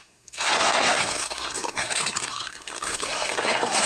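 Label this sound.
water splashing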